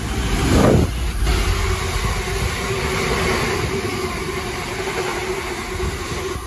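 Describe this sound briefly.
A freight train of open box wagons runs through the station at speed.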